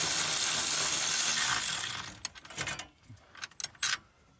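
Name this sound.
power tool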